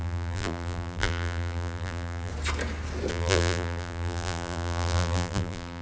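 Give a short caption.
Sharpened wood chisel scraping and cutting old windshield urethane off the metal pinch weld of the windshield opening, in irregular strokes with scattered clicks, over a low steady hum.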